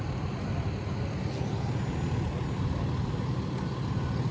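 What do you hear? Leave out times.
A vehicle engine rumbles steadily and low, with no distinct knocks or changes.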